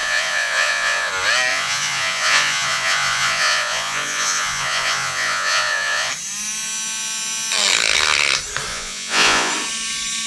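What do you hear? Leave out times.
Handheld corded rotary tool running at high speed, its motor whine shifting and wavering in pitch as the bit is pressed against the workpiece. Louder bursts of grinding hiss come several times.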